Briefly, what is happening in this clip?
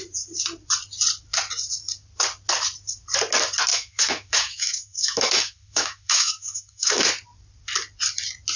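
Tarot cards being shuffled by hand: a quick, irregular run of papery snaps and rasps as the cards slide over one another.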